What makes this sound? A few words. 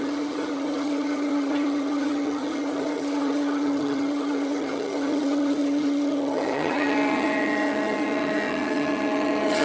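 thickness planer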